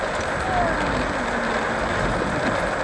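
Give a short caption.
Steady rush of stormy wind and rain, heard from inside a car.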